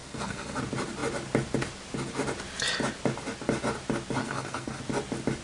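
Marker pen writing on paper: a run of short, faint scratchy strokes as letters are drawn.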